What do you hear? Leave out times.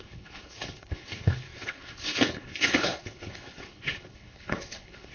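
Brown paper mailer envelope being torn open by hand.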